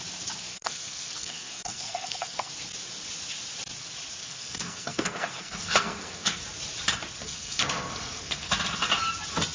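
Clicks, knocks and rattles of hand tools and metal fittings as the burner assembly's tubes and wires are worked loose from a gas water heater's control valve, coming more often from about halfway through, over a steady hiss.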